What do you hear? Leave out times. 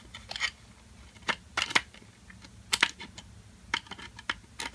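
Screwdriver and 9 mm 50-round Glock drum magazine being worked by hand as screws are backed out of the drum's neck: irregular sharp clicks of metal tool on screw and of the magazine's parts knocking.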